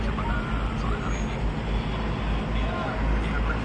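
Outdoor ambience: indistinct voices of people nearby over a steady low rumble.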